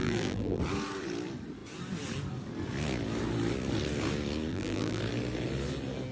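Motocross dirt bike engines revving hard, their pitch repeatedly climbing and dropping with throttle and gear changes as the bikes race past.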